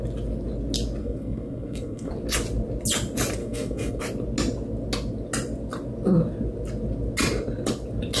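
Close-up wet eating sounds from a snow crab seafood boil: irregular sharp lip smacks and sucking clicks as fingers and crab are sucked and licked clean. A brief hummed "mm" falls in pitch about two-thirds of the way in.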